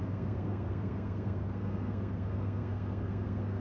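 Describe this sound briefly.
Cabin noise of a Mitsubishi CRJ-1000 regional jet: a steady rush from its rear-mounted turbofan engines and the airflow.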